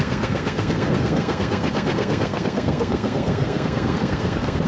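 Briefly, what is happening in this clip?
Kaman K-MAX helicopter with intermeshing twin rotors and a turboshaft engine, running with a fast, even rotor-blade chop.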